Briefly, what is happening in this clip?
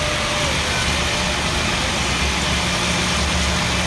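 Heavy boom crane truck's engine running steadily, a low, even drone with a constant hum.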